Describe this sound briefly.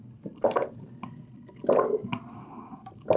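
A person gulping a drink from a metal bowl.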